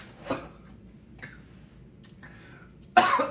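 A man coughing after a swig of straight vodka, the spirit catching in his throat: short coughs at the start and a louder, harsher cough near the end.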